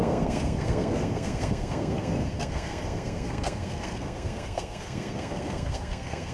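Wind rushing over the camera's microphone with the hiss of skis sliding on granular snow during a downhill run, easing off gradually as the skier slows.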